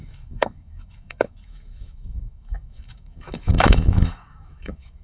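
Cricket bat striking the ball hard in a lofted drive: one loud hit about three and a half seconds in, after a few lighter taps.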